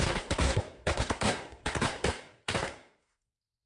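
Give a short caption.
A bundle of about forty small single-bang firecrackers going off together in a rapid, irregular string of loud bangs.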